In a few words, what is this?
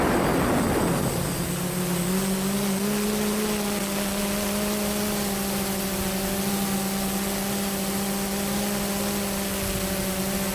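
drone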